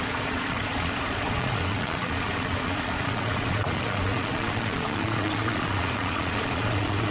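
Steady running, trickling water in a koi pond, with a low steady hum underneath. One brief click about three and a half seconds in.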